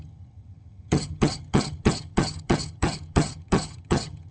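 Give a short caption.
A hatchet striking the glass envelope of a 5Y3 rectifier tube near its base, with sharp, ringing taps: three strikes, a pause, three more.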